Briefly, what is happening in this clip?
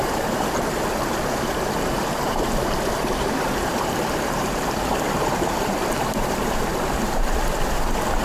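Stream water running steadily.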